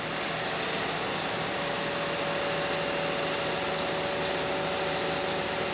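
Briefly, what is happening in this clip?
Heavy diesel machinery running steadily, with a hum and a few held whining tones.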